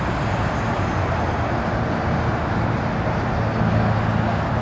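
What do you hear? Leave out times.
Steady low rumble of distant road traffic, even throughout with no sharp sounds.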